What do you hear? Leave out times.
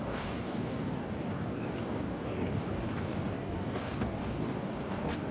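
Steady rushing noise of wind buffeting the microphone over fast-moving river water, with a few faint clicks.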